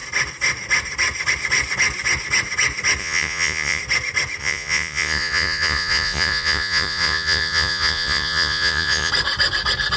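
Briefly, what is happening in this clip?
A jeweler's saw blade cutting through a copper-nickel clad Susan B. Anthony dollar, with rapid, even back-and-forth rasping strokes.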